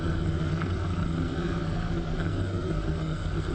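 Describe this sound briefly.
Motors and propellers of a small camera-carrying drone in flight.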